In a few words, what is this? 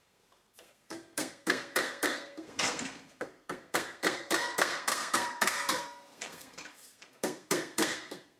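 hammer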